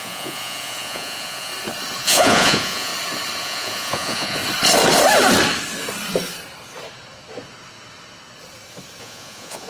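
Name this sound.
impact wrench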